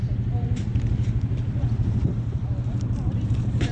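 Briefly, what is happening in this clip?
Cardboard LP sleeves being flipped through by hand in a record crate.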